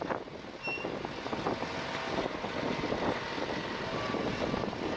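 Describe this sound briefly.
Hino side-loader refuse truck with a Raptor body, its diesel engine running while the automated side arm reaches out and grabs a wheelie bin.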